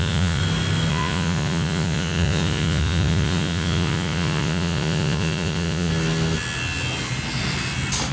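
Coil tattoo machine buzzing steadily as the needle runs over artificial practice skin; the buzz stops about six seconds in.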